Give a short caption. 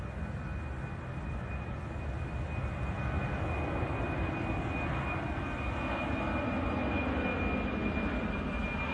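C-5 Galaxy's four turbofan engines at climb-out power as the aircraft passes overhead.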